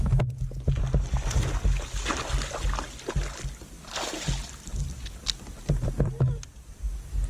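Water splashing and churning against the side of a kayak, in a couple of spells, over a steady low rumble.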